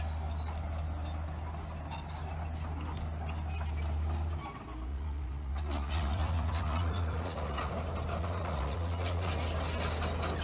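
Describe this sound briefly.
Komatsu bulldozer's diesel engine running steadily under work.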